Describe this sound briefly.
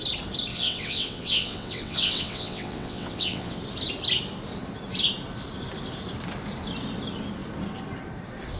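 Small songbirds chirping.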